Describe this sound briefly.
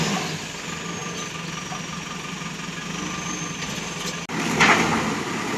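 JCB 3DX backhoe loader's diesel engine running as the machine works, its pitch rising and falling.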